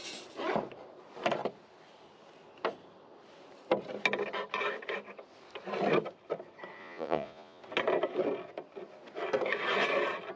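Steel rebar being bent into stirrups on a manual stirrup bender: a few separate knocks, then denser irregular scraping and clatter of metal from about four seconds in.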